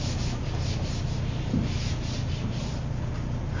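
Whiteboard eraser rubbing back and forth across a whiteboard in quick repeated strokes, wiping off marker writing; the strokes die away in the last second or so.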